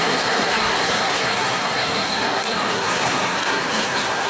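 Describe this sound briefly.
Colas Rail Class 66 diesel locomotive's two-stroke V12 engine running as it pulls a freight train past.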